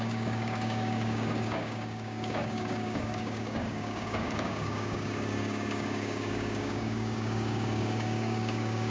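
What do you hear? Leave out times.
Car crusher's engine and hydraulics running steadily under load as the crusher lid flattens stacked junk cars, with a higher whine that comes and goes. Scattered sharp cracks and crunches of metal and glass giving way.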